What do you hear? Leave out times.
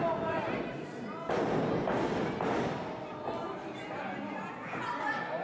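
Spectators shouting and calling out in a large echoing hall.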